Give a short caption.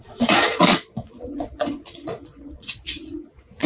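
Metal panels and plates of a B-6君 folding grill stove clicking and clinking as they are handled and slotted together.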